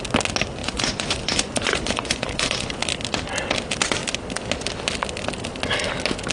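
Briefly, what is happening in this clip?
Wood campfire crackling and popping.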